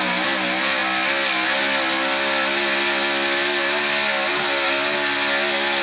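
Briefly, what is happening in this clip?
Modified Chevrolet 4x4 pickup's engine held at full throttle under load as the truck drags a weight-transfer sled: a loud, steady high-revving run with slight wavering in pitch.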